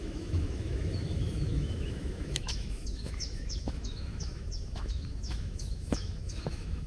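A songbird sings a series of high whistled notes, each sliding downward, about two or three a second, starting about two and a half seconds in and stopping near the end, over footsteps on a dirt path and a low rumble of walking.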